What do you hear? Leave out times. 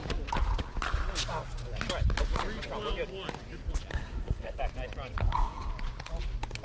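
Pickleball paddles striking a hollow plastic ball.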